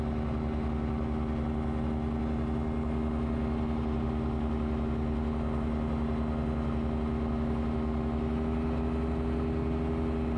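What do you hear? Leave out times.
Light aircraft engine droning steadily, heard from inside the enclosed cockpit.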